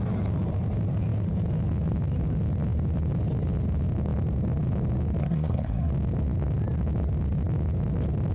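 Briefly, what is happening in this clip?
Deep, steady rumble of Starship SN10's Raptor rocket engines, heard from several kilometres away.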